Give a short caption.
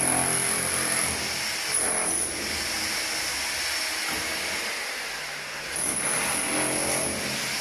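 Handheld power tool running in long, loud stretches with a high whine, cutting into the brick and concrete around a door opening.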